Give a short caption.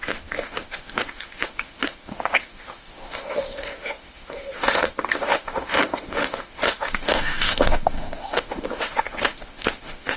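Close-miked chewing and biting of fresh strawberries and chocolate whipped cream: a steady run of crisp, crunchy clicks and mouth sounds, with louder bouts of chewing a few times.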